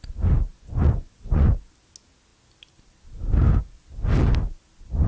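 Breath blown straight onto a foam-covered microphone: three short quick puffs, a pause of about a second, then three longer blows, each a deep buffeting gust of wind noise on the mic.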